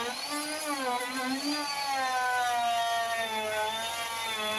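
Electric hand planer running as it is pushed along a wooden frame member, a steady motor whine whose pitch sags and recovers with the load of the cut.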